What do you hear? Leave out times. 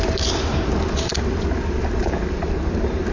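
Car traffic on a city street heard from a moving bicycle.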